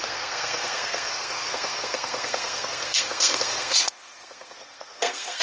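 A steady hiss and low hum, with a few sharp metal clicks and clanks as stainless-steel parts of an Ooni Karu 12 pizza oven, such as the firebox, are fitted into place. The hum cuts off suddenly about two-thirds of the way through, and more metal clicks follow near the end.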